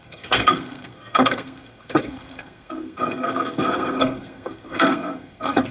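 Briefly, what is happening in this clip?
A hand hoist clicking in spells as a buck deer is hauled up out of a steel cart, with short high squeaks mixed in.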